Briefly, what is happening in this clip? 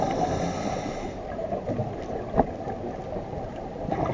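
Muffled underwater sound of a scuba dive heard through a camera housing: a steady low rush of water and exhaled bubbles.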